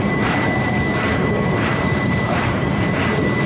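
Paddle steamer's steam engine running, with a rhythmic mechanical beat about twice a second that repeats in a slow cycle of about a second and a half, over a steady high whine.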